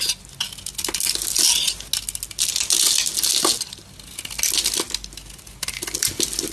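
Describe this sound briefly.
A small blade cutting and scraping into a bar of soap, repeated crackly strokes as shavings and crumbly chunks break away.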